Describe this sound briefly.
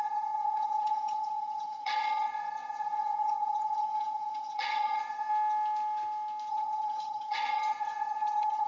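Church-style cuckoo clock striking on a single bell.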